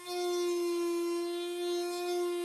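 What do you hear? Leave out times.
Small high-speed rotary tool with a conical grinding bit shaping the edge of a guitar saddle.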